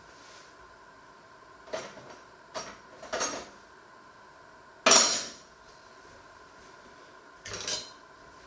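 Steel cutlery clinking as pieces are handled and set down on a wooden board, five separate clatters. The loudest comes a little past halfway and rings briefly.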